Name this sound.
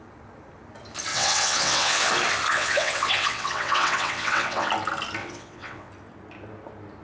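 liquid pouring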